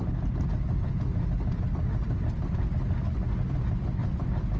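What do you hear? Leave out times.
Engines of vintage tractors and an old lorry running at low revs as they drive slowly past in a line, a steady deep rumble.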